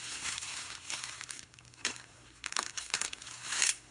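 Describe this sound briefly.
Plastic bubble wrap crinkling and crackling in irregular bursts as hands pull it open.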